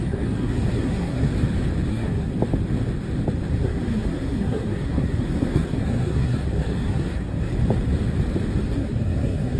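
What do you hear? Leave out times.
Wind buffeting a camera microphone at riding speed, a steady low rumble, with scattered clicks and rattles from rolling over a rough gravel track.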